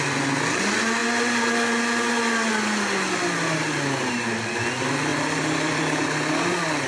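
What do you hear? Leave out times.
Blendtec blender running its smoothie cycle with soapy water to clean the jar, churning it into foam. The motor starts abruptly.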